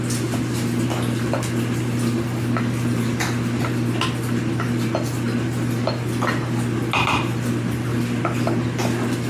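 A spoon scraping and tapping against a mixing bowl as a wet, soupy mixture is poured and scraped out into a glass baking dish: scattered light clicks and scrapes, with a couple of louder knocks about seven seconds in, over a steady low hum.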